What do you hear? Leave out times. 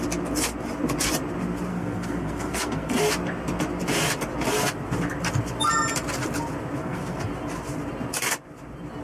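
Scattered clicks, knocks and clatter of plastic and metal TV parts being handled as an LCD television is taken apart: back cover, screws and circuit boards coming off the metal chassis. A steady low hum runs underneath.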